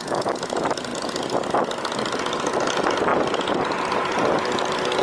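Distant SpaceX Falcon 9 rocket in ascent, its nine Merlin first-stage engines heard as a steady rough noise with crackle.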